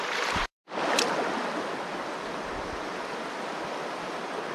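Steady rush of a shallow, fast-flowing river, broken by a brief gap of total silence just under a second in.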